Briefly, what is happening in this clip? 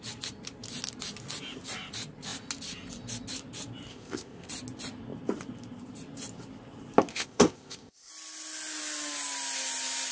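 Electric power tool with a felt buffing wheel running steadily as it polishes a metal sword guard, its pitch dipping now and then.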